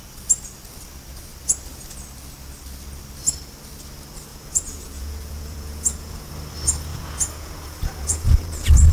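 Thin, high bird call notes at irregular intervals of about a second, over a faint steady high tone. Near the end come a few loud, low thumps and rumbles.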